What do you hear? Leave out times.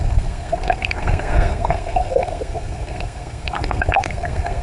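Water splashing and sloshing in bursts as a hooked brown trout is played, landed and released in a shallow stream: a run of splashes early on, a quieter stretch.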